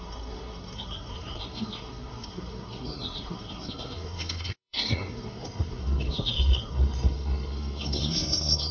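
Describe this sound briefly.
Small wild songbirds chirping and calling in many short, high, overlapping notes.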